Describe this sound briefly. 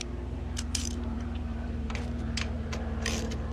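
Socket ratchet wrench clicking in short, irregular runs as a nut is tightened on a riding mower's electric starter.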